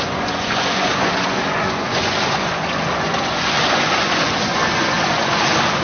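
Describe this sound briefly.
Small waves washing up on a sandy shore with wind on the microphone, a steady noisy wash, with a faint low steady hum underneath.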